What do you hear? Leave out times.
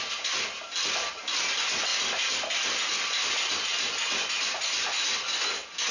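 Homemade hand-cranked bicycle helve power hammer running.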